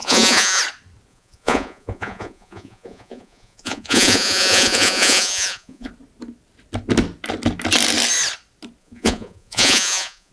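Milwaukee M18 Fuel Gen 3 One-Key cordless impact driver running in repeated bursts, one about two seconds long, as it bores a 1 3/8-inch self-feeding spade bit into a wooden beam, with short clicks between the runs. The repaired collet fails to hold the bit, which pulls out and is left standing in the wood.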